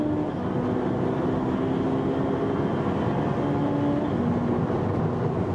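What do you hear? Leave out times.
Ferrari 458 Speciale's naturally aspirated V8 heard from inside the cabin, running hard with its pitch gliding and stepping as the revs change.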